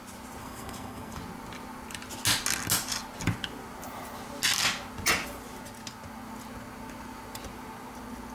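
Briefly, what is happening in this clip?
Scattered sharp clicks and light taps of steel tweezers and small parts against a smartphone's circuit board and metal shield cans as components are pressed into place.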